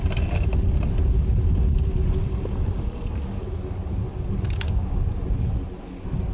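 Low rumble of wind buffeting the microphone while riding a bicycle, with a few light clicks.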